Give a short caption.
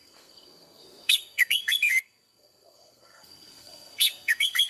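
Red-whiskered bulbul singing.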